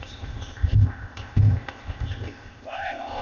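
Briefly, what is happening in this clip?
Table tennis rally: a celluloid-style plastic ball clicking off rubber rackets and the table, with the players' shoes thudding on the court floor.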